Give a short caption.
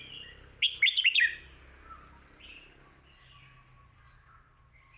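Red-whiskered bulbul singing.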